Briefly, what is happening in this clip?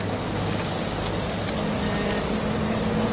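Steady outdoor street noise with the low hum of a vehicle engine running.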